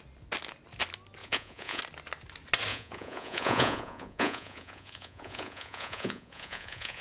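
Handling noise from a small plastic bag of carburetor jets: irregular crinkling and rustling with sharp clicks and taps as small parts are picked up and set down on a workbench.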